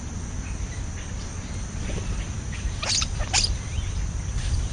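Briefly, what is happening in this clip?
European starlings, several of them moulting juveniles, feeding on the ground and giving short, scattered chirps and harsh calls.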